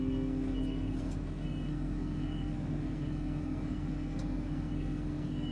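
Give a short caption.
Hardi Alpha EVO 2 self-propelled sprayer's engine running steadily, heard from inside the closed cab. A thin, high warning beeper repeats at an even rate throughout.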